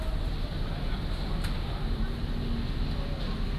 澎湖魚市場, Magong City - Walking in the fish market
Walking in the fish market